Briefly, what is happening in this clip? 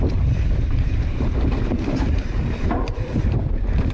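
Wind rushing over a handlebar-mounted camera's microphone as a Santa Cruz Hightower CC mountain bike rides a dirt singletrack, with tyre noise and frequent sharp knocks and rattles from the bike over the rough ground.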